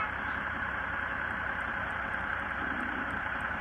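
Farm tractor's diesel engine running steadily as it pulls away down a gravel lane: a low throb under an even hiss.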